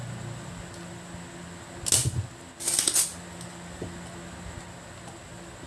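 A spring-loaded desoldering pump (solder sucker) firing, with two loud snaps about half a second apart near the middle, as solder is sucked from a circuit board's joints. A faint steady hum runs underneath.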